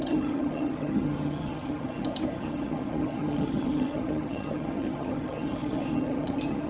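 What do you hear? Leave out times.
Steady low hum and room noise.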